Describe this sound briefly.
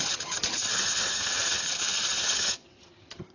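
Flux-core wire-feed welder arc crackling as a bead is run on a sleeved steel exhaust pipe joint.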